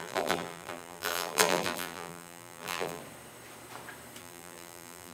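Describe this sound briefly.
Polished stainless steel body trim being pressed and worked onto a painted car panel edge by hand.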